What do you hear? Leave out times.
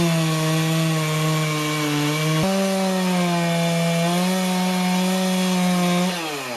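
Large two-stroke chainsaw cutting through a thick willow limb, the engine held at high revs throughout.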